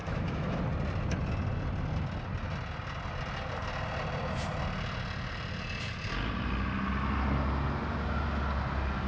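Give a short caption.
1993 International 4900 dump truck's diesel engine idling steadily.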